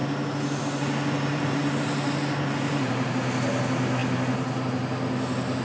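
Steady mechanical hum with hiss. Its low tone drops a step about two and a half seconds in and again near the end.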